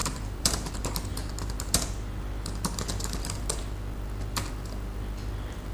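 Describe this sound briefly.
Computer keyboard being typed on.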